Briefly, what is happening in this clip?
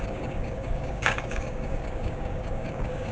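Crisp meringue being crumbled by hand, giving a few short, irregular crackles over a steady low background noise.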